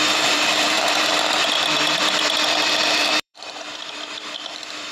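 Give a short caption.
Electric hand mixer running steadily, its beaters whipping instant coffee, powdered sugar and cold water in a glass bowl for dalgona coffee cream.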